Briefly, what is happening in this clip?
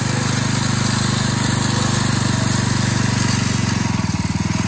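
Small engine of a homemade drift cart being started.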